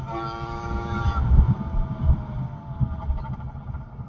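110cc two-stroke bicycle engine running at high revs with a steady buzz that drops out briefly just after the start. About one and a half seconds in, the throttle eases off and the pitch falls slowly. An uneven low rumble runs underneath.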